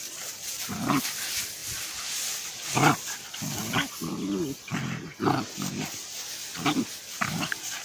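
Border Collie puppies play-fighting, giving a string of short growls and yips, the loudest about two and a half seconds in.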